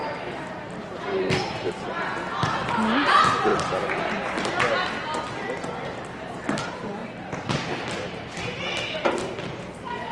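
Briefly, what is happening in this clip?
Volleyball being played in a large gym: girls' voices calling and shouting on and off, over repeated sharp thuds of the ball being hit and striking the court.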